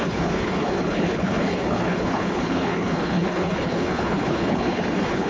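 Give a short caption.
MARTA rapid-transit train at an underground platform, its steady loud running noise filling the station.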